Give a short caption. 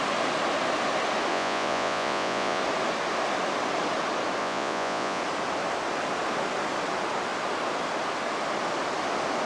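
Ocean surf breaking and washing onto a sandy beach, a steady unbroken wash of waves.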